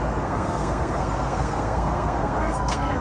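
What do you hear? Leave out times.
Steady cabin noise of an airliner in flight, engine and airflow noise with a strong low rumble that does not change.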